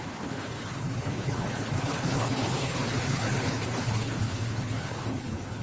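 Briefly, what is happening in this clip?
PKP Cargo ET41 electric locomotive pulling in with a train of open coal wagons.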